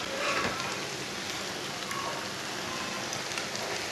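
Hot oil sizzling steadily around grated raw-potato patties shallow-frying in a pan. A light metal click sounds just after the start as the patties are turned.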